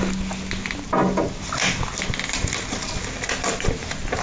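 Hands working inside an open computer case: scattered clicks, taps and rustles as parts and wiring are handled.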